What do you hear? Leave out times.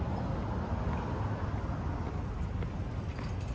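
City street ambience: a steady low traffic rumble.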